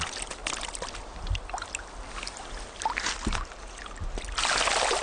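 Shallow river water splashing and sloshing at a gravel edge as a released lenok flaps in the shallows, with one louder splash about four and a half seconds in as it swims off.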